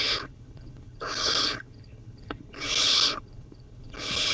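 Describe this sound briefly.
Barn owl nestling giving its hissing, snore-like begging calls.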